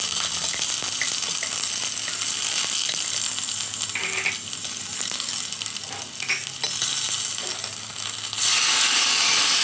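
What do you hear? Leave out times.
Lemongrass and marinated beef sizzling in hot oil in a stainless steel pot while being stirred with chopsticks.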